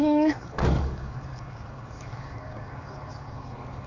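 The tailgate of a 2014 Chevrolet Silverado 1500 pickup being slammed shut: one loud metal bang just under a second in, just after a brief hummed voice.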